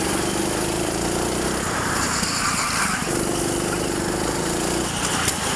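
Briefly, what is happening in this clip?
Junior go-kart's small petrol engine running hard on track.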